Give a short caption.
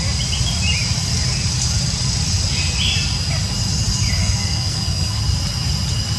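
Forest ambience: a steady high-pitched insect drone with a few short high chirps here and there, over a constant low rumble.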